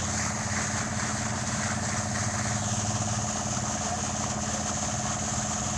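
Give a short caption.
An engine running steadily, with the rush of muddy, sediment-laden water pouring out of a long discharge pipe while a clogged well is flushed out by siphoning.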